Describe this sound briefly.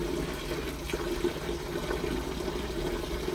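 Steady sound of water that runs on without a break.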